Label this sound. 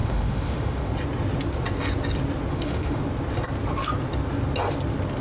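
fork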